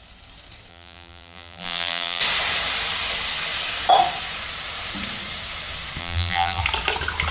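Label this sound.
water sizzling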